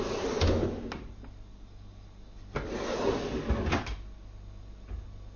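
A kitchen drawer slides on its runners and knocks to a stop, twice. The loudest knock comes about half a second in, and a second slide follows a couple of seconds later, ending in a pair of knocks.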